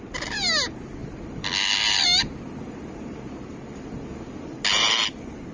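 Rose-ringed parakeet giving three loud, harsh screeches, the first falling in pitch and the second the longest: agitated, angry calls.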